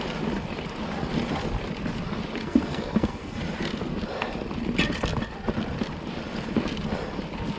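Mountain bike riding down a rocky trail: wind rushing over the ride camera's microphone, with tyres rolling over rock and the bike rattling and knocking. A few sharper knocks stand out in the middle.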